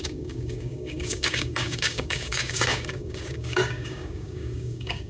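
Oracle cards being shuffled and drawn by hand: scattered light clicks and flicks of card stock, a few sharper ones, over a low steady hum.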